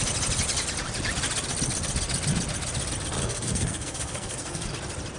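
Buzz of an RC ornithopter's small brushless electric motor and gear drive flapping its wings in flight, growing fainter as it flies off. Wind buffets the microphone underneath.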